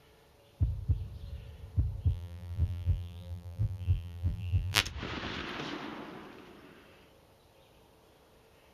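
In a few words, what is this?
shotgun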